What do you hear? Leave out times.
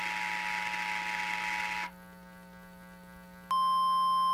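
Emergency Alert System two-tone attention signal.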